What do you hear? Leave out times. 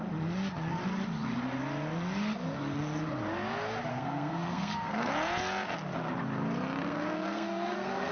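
Drift cars sliding with engines revving up and down over and over, over the squeal and hiss of spinning tyres.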